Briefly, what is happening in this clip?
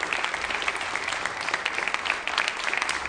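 Audience applauding.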